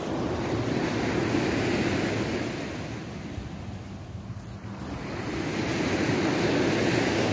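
Sea waves washing onto a sandy beach, the surge swelling, ebbing about halfway through, then swelling again, with some wind on the microphone.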